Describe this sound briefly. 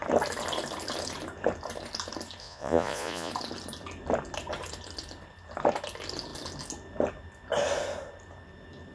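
A person drinking water from a bottle in a long series of gulps, with the water gurgling in the bottle and a throat sound at each swallow.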